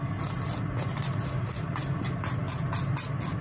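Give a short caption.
Wooden chopsticks scraping sticky natto out of a plastic tub and clicking against a stainless steel bowl of pasta: a run of light, irregular clicks and taps.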